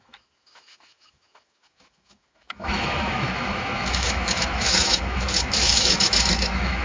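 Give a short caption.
Wood lathe running with a hand-held turning tool cutting a spinning wooden blank: a steady low motor hum under a scraping, hissing cut that swells and eases as the tool bites.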